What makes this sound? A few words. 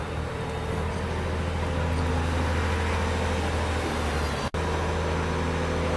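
machinery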